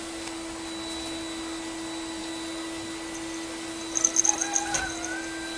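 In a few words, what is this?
machine hum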